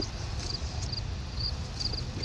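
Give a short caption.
Insects chirping in a fast, even, high-pitched pulse throughout, over a low wind rumble on the microphone, with a few soft rustles and snaps as tomato plants are handled.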